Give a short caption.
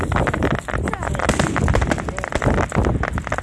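Aerial firework shells bursting: dense crackling over a heavy low rumble of booms.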